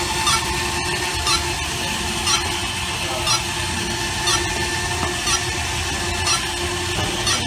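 Small four-wheeled robot platform's electric drive motors running as it rolls along, a steady whine with a faint tick about once a second.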